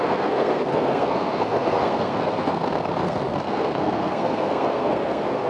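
Wind blowing across the camcorder's microphone while flying under a parasail: a loud, steady rush of noise with no breaks.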